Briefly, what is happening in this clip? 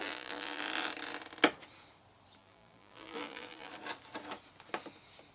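A small razor-blade knife slicing through the rubber sidewall of a car tire.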